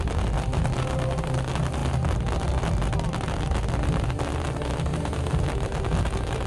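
Fireworks display going off without a break: a dense barrage of bangs and crackling over a steady low rumble.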